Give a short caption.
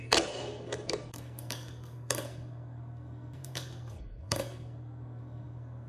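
Fingerboard tricks on a stone countertop: a run of sharp clacks and taps as the small finger skateboard is popped, flipped and landed on the counter, a ledge and a rail, over a steady low hum that cuts in and out between clips.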